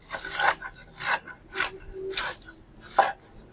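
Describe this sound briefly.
A blade chopping a cheese-topped beef patty together with pickle, onion, lettuce and sauces into a chopped burger filling.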